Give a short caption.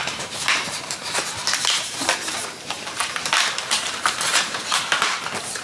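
Hands opening a RAM retail box and pulling out its clear plastic packaging tray: an irregular run of clicks, crinkles and scrapes of cardboard and plastic.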